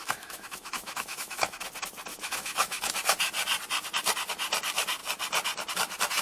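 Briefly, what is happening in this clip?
Utility-knife blade sawing through a stiff felt-covered engine-bay cover panel.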